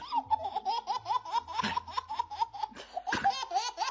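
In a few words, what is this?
baby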